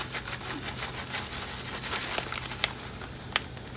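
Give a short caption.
Plastic bag crinkling in the hand, with a fast run of light ticks as pinches of topping are sprinkled onto the lasagna.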